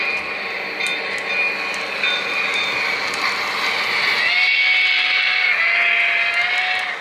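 An O-gauge model steam locomotive's sound-system whistle gives one long blast of about two and a half seconds, a little past halfway through, over the steady running noise of model trains on three-rail track.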